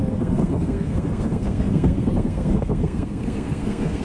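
Wind buffeting the microphone on an open boat deck at sea, a steady loud low rumble.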